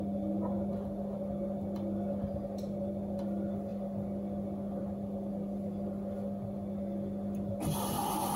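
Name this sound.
washing machine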